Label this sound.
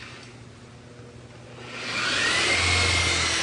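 rotary polisher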